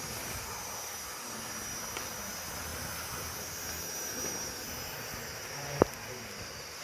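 Model railway tank locomotive running along sectional track, its small electric motor giving a steady whirr, with one sharp click about five and a half seconds in.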